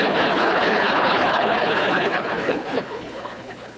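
Studio audience laughing, the laughter fading out about three seconds in.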